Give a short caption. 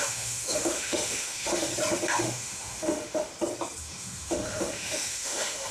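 Chopped onions and tomatoes sizzling in oil in a steel kadai, with a steady hiss and the steel spoon scraping and clicking against the pan as they are stirred. They are being fried down until soft, salted to soften faster. A steady low hum runs underneath.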